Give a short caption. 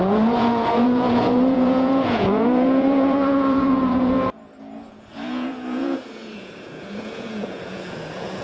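Rally car engines at full throttle on a loose gravel stage, revs climbing and dropping again and again through gear changes and lifts for corners. Several cars are heard in turn, each cut off abruptly.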